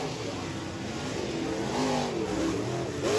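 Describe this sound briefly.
Dirt late model race car engine at racing speed on a qualifying lap, its pitch rising and falling as the car goes down the straights and backs off into the turns.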